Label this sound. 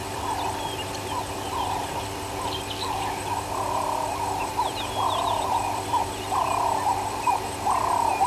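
animal call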